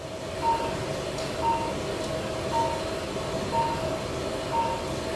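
Patient monitor's pulse beep: a short, high beep about once a second, in time with a heart rate near 60, over a steady machine hum.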